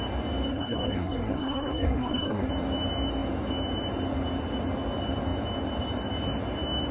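Steady mechanical drone of an indoor ice rink's air-handling and refrigeration equipment, with a steady high whine running through it.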